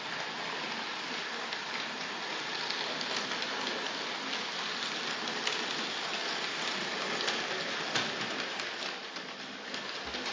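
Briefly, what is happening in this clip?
Hornby R.842 LMS Class 5 OO-gauge model locomotive backing a rake of maroon coaches along the track towards the points. Its motor and the wheels on the rails make a steady rushing rattle, with scattered sharp clicks.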